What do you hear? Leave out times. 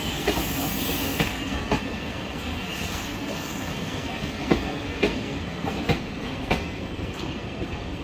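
Old passenger coaches rolling slowly past as the train pulls into the station.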